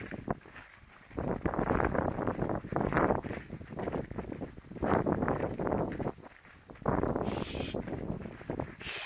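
Gusty wind buffeting the microphone, mixed with leafy crop rustling as someone walks through it, coming in irregular surges about a second long with short lulls between.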